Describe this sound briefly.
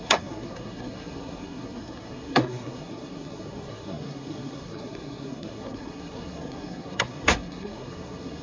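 Steady low rumble of Airbus A380 cabin noise heard inside the aircraft's lavatory.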